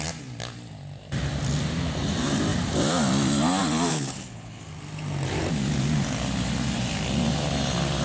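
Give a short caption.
Several racing quad bike (ATV) engines revving hard and dropping off as the riders work the throttles around the dirt track. The engine noise swells and fades, with a few brief lulls.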